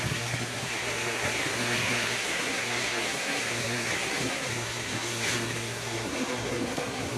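Steady sea surf with wind rumbling on the microphone.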